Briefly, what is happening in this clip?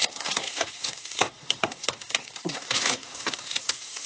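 Drink fridge cabinet's sheet-metal shell and foam insulation cracking, popping and tearing as a 2-ton pneumatic ram forces it apart: a dense, uneven run of sharp cracks.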